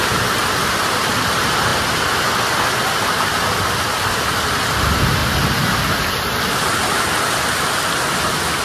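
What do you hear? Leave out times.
Heavy monsoon rain pouring steadily.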